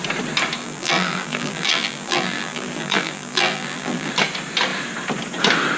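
Hydraulic engine hoist (a 2-ton cherry picker) being pumped to lift a 6.0 Powerstroke diesel engine on its chain: a run of sharp metallic clicks and clanks, about two a second and uneven in strength.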